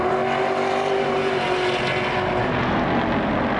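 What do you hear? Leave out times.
Race trucks' engines running hard as the field circles a short asphalt oval.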